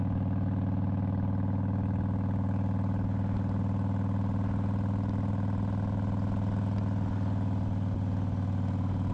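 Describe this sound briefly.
2001 Harley-Davidson Road King's Twin Cam 88 V-twin engine running at a steady, even note.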